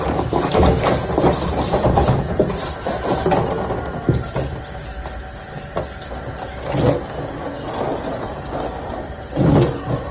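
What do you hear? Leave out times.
A blue plastic silage drum being scrubbed clean by hand: irregular rubbing and scraping on the plastic, with a few sharp knocks.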